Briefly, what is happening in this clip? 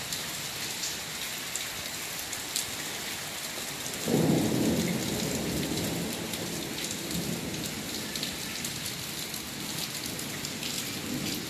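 Steady rain falling, with the sharp ticks of single drops hitting hard surfaces.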